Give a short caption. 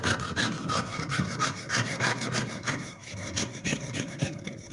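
Jeweler's saw cutting through a thin metal sheet in quick, rasping up-and-down strokes, piercing out the background of an engraved design.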